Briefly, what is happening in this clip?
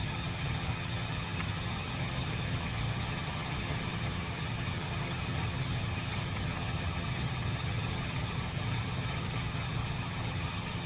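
Twin Garrett TPE331 turboprop engines and propellers of a CASA NC-212-200 Aviocar heard from inside the cockpit in steady level flight: an even drone with a strong low propeller hum and a faint high whine.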